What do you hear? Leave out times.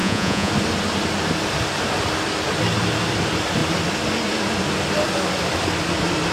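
Steady rushing noise aboard a moving river tour boat: its engine running and water streaming past the hull.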